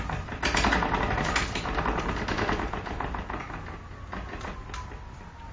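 Ratchet on a bow-tillering tree clicking rapidly as it winds the bowstring of a heavy bow down toward a 20-inch draw under about 60 pounds of load. The clicks come thick and fast, then thin out to a few single clicks near the end.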